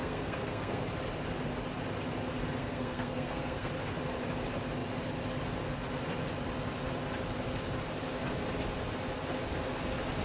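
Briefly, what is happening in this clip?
Caterpillar 140 motor grader running steadily under load while blading gravel. First it is heard from inside the cab.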